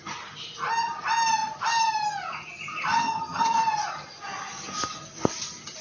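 A series of short, high animal calls, each rising and then falling: three in quick succession, then two more after a brief gap. A single sharp click follows near the end.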